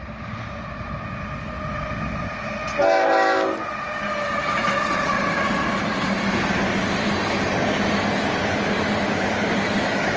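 CSX diesel freight train approaching and passing: a short, loud locomotive horn blast about two and a half seconds in, then the locomotives and a string of tank cars rolling by, the noise of engines and wheels on the rails growing steadily louder.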